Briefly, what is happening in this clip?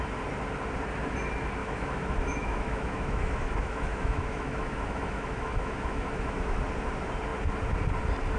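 Steady background noise with a faint constant hum and irregular low rumbling swells.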